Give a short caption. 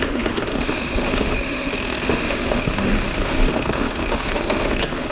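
Mountain bike being ridden fast over a rocky dirt trail: the bike rattles, with many sharp clicks and knocks as the tyres hit rocks, over a low rumble.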